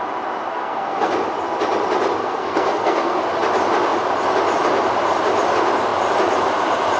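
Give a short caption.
Keikyu 1000 series electric train crossing a steel truss railway bridge.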